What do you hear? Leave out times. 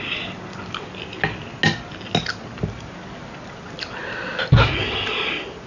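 Close-miked eating of ramen noodles.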